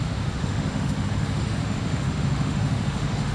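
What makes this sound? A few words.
road traffic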